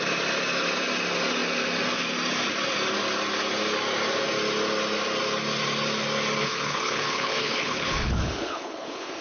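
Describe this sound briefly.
Excavator's engine and hydraulic crusher bucket running while it crushes waste concrete railway sleepers.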